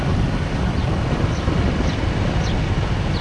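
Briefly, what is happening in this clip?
Motorcycle riding along a road: wind rushing over the camera's microphone with the engine running underneath.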